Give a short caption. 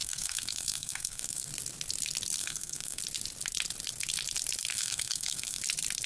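Water from a hose spraying onto concrete: a steady, high-pitched spattering hiss full of fine crackling ticks.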